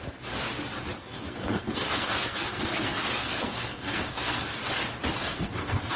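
Plastic bag crinkling and rustling as it is handled and pulled out of a tote bag, louder and denser from about one and a half seconds in.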